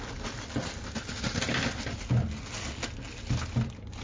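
Clear plastic bag crinkling and rustling as a bundle of power cables is handled and pulled out of it, with a short dull knock about two seconds in.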